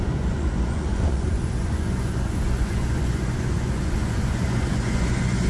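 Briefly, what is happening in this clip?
Heavy diesel semi-truck engine running steadily at highway speed, with tyre and road noise, heard from inside the cab.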